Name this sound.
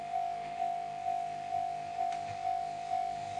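crossing bell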